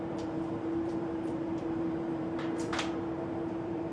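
Steady machine hum holding one steady tone, with a few faint light clicks and a short hiss about three seconds in.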